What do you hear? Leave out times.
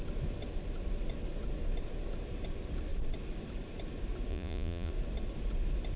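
Steady low road and engine rumble inside a moving car's cabin, with a few louder bumps.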